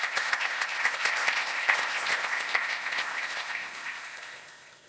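Audience applauding: a dense patter of many hands clapping, which dies away about four to five seconds in.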